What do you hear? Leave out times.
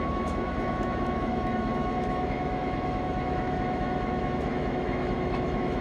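EMD GP7 diesel-electric locomotive's 16-cylinder 567 engine running steadily.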